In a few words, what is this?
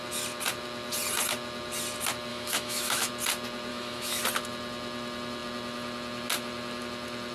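laptop disassembly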